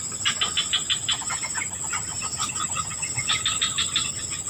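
A bird calling faintly in two quick runs of short repeated notes, about seven a second, one near the start and one a little past the middle, over a steady high hiss.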